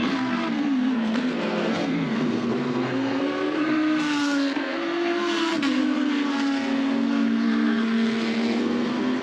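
GT race cars passing one after another at reduced pace in a queue behind the pace car. Several engine notes overlap, rising and falling in pitch.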